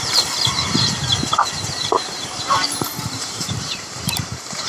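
Chickens clucking a few short times, with faint bird chirps early on, over the light rustle and snapping of leafy branches being handled.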